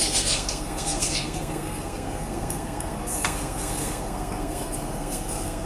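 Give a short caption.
Hands pressing and rolling crumbly besan laddu mixture in a steel kadhai.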